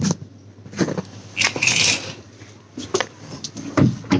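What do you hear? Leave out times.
Handling noise of a heavy fabric curtain being pulled aside.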